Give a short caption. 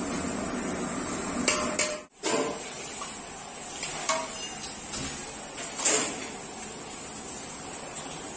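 Metal cookware being handled: steel pots and a steel bowl and ladle clanking and scraping against each other, with several sharp metallic knocks. Under them a steady rushing noise.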